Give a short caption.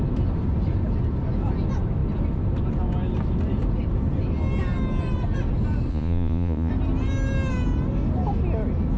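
Steady cabin noise of an Airbus A320-251N in flight, engine and airflow together, heard from a window seat over the wing.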